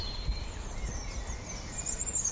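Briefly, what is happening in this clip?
Several songbirds singing and chirping in short, quick phrases, one after another with brief gaps, over a faint low background hum.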